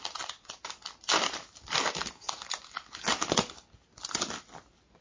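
Crinkling and tearing of the plastic cellophane wrapper of a 2020 Mosaic NFL trading-card cello pack as it is ripped open by hand: a dense run of sharp crackles for about three and a half seconds, then a few fainter ones.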